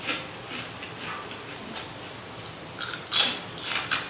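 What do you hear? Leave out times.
Crisp fried rice chips being bitten and chewed close to the microphone: a sharp crunch as the first bite snaps.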